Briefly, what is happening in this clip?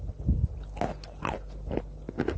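Close-miked biting and chewing of white eating chalk.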